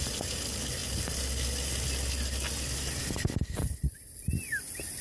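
Water from a garden hose spraying and splattering on wet concrete. About three and a half seconds in there are a few sharp knocks and the water cuts off. A white-crowned parrot then gives two short, high, falling squeaks.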